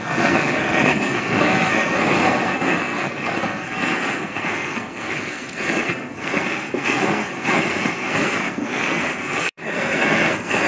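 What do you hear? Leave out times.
Gas torch flame roaring steadily as it melts gold.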